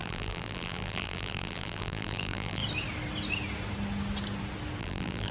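Floating solar fountain pump, in direct sunlight, shooting a steady jet of water that splashes back onto the pond surface. Birds chirp briefly several times over it, and a faint low hum comes in about halfway through.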